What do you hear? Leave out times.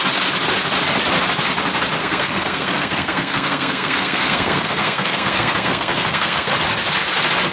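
Stacked Candy Grand'O Plus and Hoover washing machines spinning with bricks in their drums: loud, rapid, continuous banging and clattering as the bricks slam around inside and the machines tear themselves apart.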